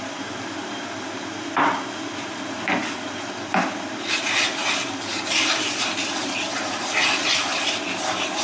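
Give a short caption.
Sauce simmering in a frying pan.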